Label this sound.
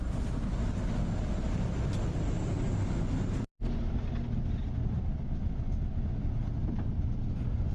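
bus engine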